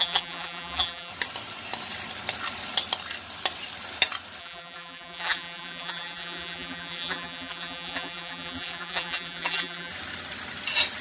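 Onions and tomatoes sizzling in a frying pan as egg-mixed rice is scraped into it from a plate, with a spoon scraping and giving irregular sharp clicks against the plate and pan, the loudest about halfway through.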